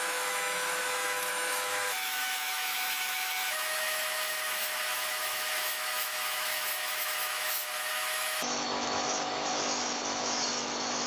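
A handheld high-speed rotary tool with a small abrasive cut-off disc grinding teeth into a steel blade: a steady motor whine with a gritty grinding hiss. The pitch of the whine shifts abruptly a few times.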